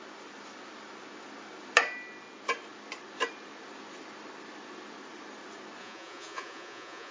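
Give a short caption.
A metal steaming rack and a ceramic bowl clinking against a rice cooker's non-stick inner pot: a few sharp clinks with brief metallic ringing.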